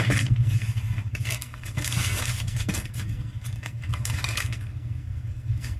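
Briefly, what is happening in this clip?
A KFC paper fries wrapper being torn and rustled in several loud stretches as the fries are emptied out, with small wet mouth clicks and chewing before and after. A steady low hum runs underneath.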